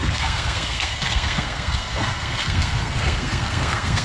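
Wind buffeting the microphone as a steady low rumble, with a few short splashes from a swimmer's front-crawl strokes and a kayak paddle in the water.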